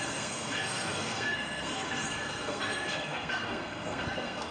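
NJ Transit Multilevel double-deck passenger cars rolling slowly along the platform as the train brakes to a stop: a steady rumble of wheels on rail with faint, brief high squeals coming and going.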